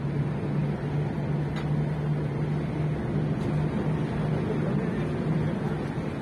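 SUV engine running at a steady pitch under load while driving fast over a dirt track, heard from inside the cabin, with tyre and road rumble underneath.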